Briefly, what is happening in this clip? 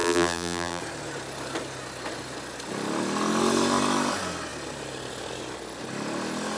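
ATV (quad bike) engine.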